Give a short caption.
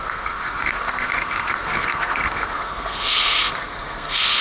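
Outdoor street background noise with handheld camera handling sounds: scattered clicks and four short hissy bursts.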